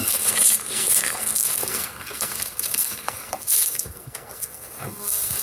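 Wooden beehive boxes and lids being handled: scraping, light knocks and rustling through the first few seconds, then quieter.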